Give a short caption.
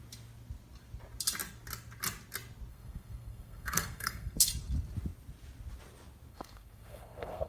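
Hunter Vista ceiling fan with an AirMax motor running with a low, steady hum.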